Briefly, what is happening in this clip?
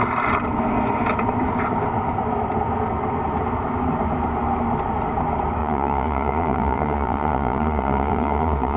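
A T-72 tank's V12 diesel engine runs with a steady, loud drone, heard close up from on the turret.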